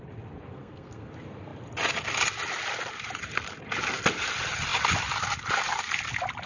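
Shallow muddy water sloshing and splashing as a hand moves plastic toy trucks through it, with scattered sharp clicks. It is quieter at first and grows louder about one and a half seconds in.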